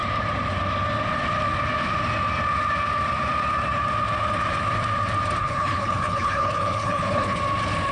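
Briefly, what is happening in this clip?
Diesel-powered Union Pacific freight train passing: a deep locomotive rumble.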